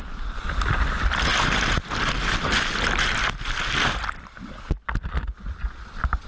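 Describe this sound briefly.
Whitewater of a big rapid rushing and splashing close on a kayak-mounted camera.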